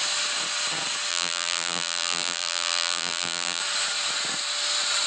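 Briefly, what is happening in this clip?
Angle grinder running at full speed, its disc grinding down a small silver bar held in locking pliers: a steady motor whine under a loud high hiss of metal being ground away.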